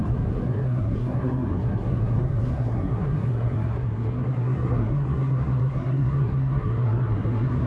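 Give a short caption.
Steady road noise of a car driving at highway speed, heard from inside the cabin: a loud, even low drone with rushing noise over it.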